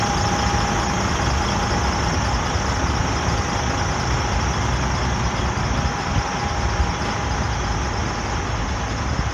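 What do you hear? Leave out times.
DAF CF 85.360 truck's straight-six diesel engine idling steadily.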